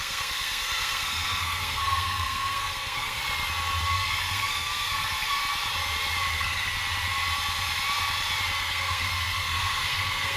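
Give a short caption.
A high, steady mechanical whine from a running motor, its pitch wavering slightly.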